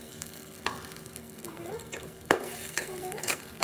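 Metal spatula stirring and scraping genjer greens in a wok, over a steady sizzle from the greens cooking in oil with a splash of water. Sharp knocks of the spatula against the pan come about a second in and several times in the second half, with a few short squeaks as it scrapes.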